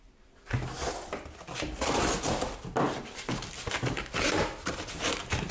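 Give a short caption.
Corrugated cardboard being cut apart with a small handheld metal cutting tool: irregular crunching snips and tearing.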